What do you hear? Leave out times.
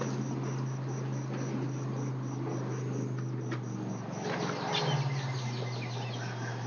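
Vehicle engine idling with a steady low hum.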